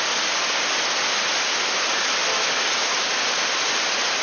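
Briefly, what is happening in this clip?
Mountain waterfall and white-water rapids pouring over rocks in a gorge: a loud, steady rush of water.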